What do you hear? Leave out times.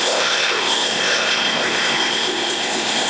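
Drill press running with a Forstner bit boring into a softwood beam: a steady motor hum under a rasping cutting noise.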